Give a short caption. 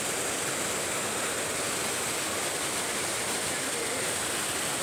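A large waterfall plunging into a narrow rock gorge: a steady, loud rush of falling and churning water.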